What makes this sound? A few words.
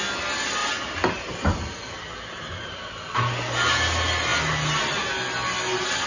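circular saw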